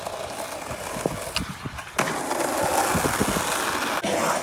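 Skateboard wheels rolling over rough pavement, with scattered small clicks and knocks and one sharp, loud crack of the board about two seconds in.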